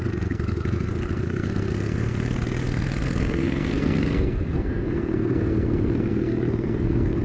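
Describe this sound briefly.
Honda Shadow 750 ACE's V-twin engine running under way, heard from the rider's seat.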